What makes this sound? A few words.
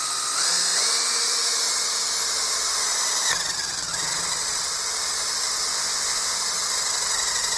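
drill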